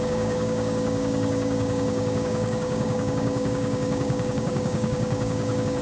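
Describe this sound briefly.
Steady aircraft cabin noise: an even engine drone with a constant whine, heard from inside the aircraft.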